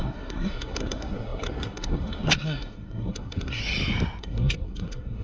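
Wind buffeting the microphone of a bicycle-mounted camera while riding, a low rumble with scattered sharp clicks and knocks. A short hissing burst comes about four seconds in.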